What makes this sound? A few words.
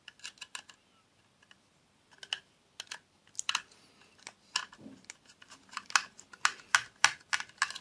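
hand handling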